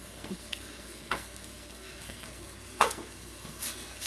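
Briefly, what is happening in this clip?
A hen pecking at food held in a baby's hand, giving scattered light clicks and taps.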